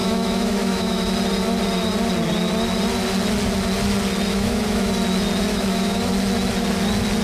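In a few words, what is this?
drone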